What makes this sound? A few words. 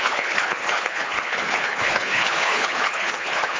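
applause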